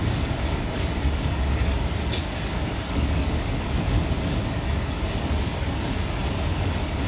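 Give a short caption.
Passenger train running along the line, heard from inside the carriage: a steady low rumble with faint, regularly repeated light ticks.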